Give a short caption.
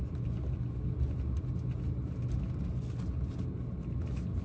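Scania DC13 inline-six diesel of a Scania K400 coach heard from inside the cabin while driving, a steady low drone.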